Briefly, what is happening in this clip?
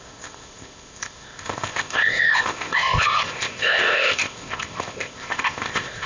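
Mother cat licking her newborn kitten clean, with wet licking and smacking sounds.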